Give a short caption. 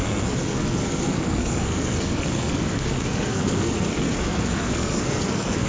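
Rainwater runoff after a heavy storm, running and splashing down a rock cliff onto boulders. Behind it a rough sea keeps up a deep, steady rumble.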